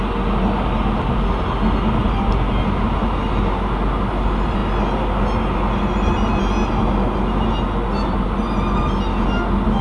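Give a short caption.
Steady road and tyre noise of a car cruising at highway speed, heard from inside the cabin as an even low rumble.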